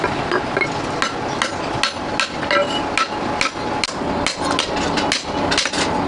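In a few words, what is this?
hammer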